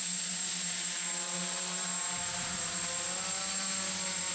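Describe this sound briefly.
Hexacopter's six electric motors and propellers buzzing steadily in flight.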